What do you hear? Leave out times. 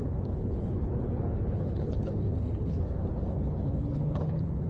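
Ducati 1299 Panigale S's 1285 cc Superquadro L-twin engine idling with a loud, steady rumble, heard close up from the saddle.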